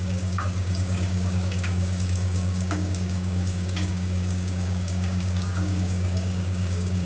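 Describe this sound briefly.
Battered pasta skewers deep-frying in hot oil in a kadai: a steady sizzle full of small crackles and pops, with a few sharp clicks.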